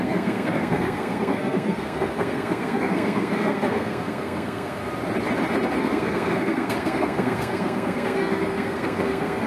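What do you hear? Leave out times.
Inside the motor car of a JR 205 series electric commuter train running along the line: the traction motors hum over a loud, steady rumble of the wheels on the rails, with occasional clicks over rail joints.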